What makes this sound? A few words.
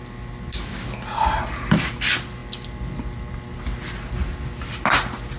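workbench handling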